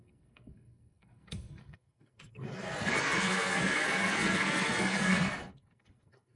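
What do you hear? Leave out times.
Metal lathe running, turning a small metal pin.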